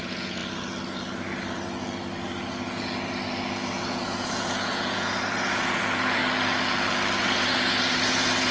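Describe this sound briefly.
Heavy tractor diesel engines working under load in the field.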